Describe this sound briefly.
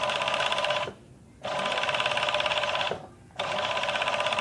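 Industrial sewing machine stitching a net-style picot edge.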